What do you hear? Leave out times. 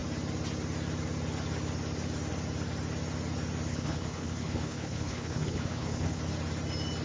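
Automatic linear edible-oil bottle filling and capping machine running.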